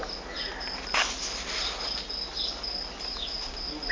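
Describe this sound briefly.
Outdoor bird calls.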